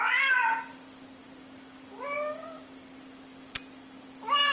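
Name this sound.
cat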